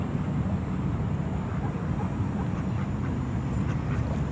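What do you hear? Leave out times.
Mallard ducks quacking over a steady low background rumble.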